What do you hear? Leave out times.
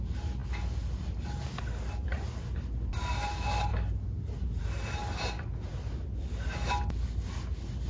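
Electric clothes iron sliding back and forth over cotton trousers on a cloth-covered table: a steady rubbing and scraping.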